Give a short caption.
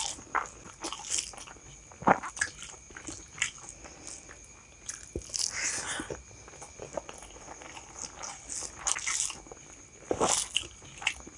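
A person eating rice and dal by hand close to the microphone: chewing with irregular wet smacks and clicks.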